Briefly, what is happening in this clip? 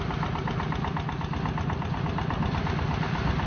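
MZC-4B threshing machine running under load, belt-driven by an engine with a steady, fast knocking beat and a constant hum, as sheaves are fed into the drum.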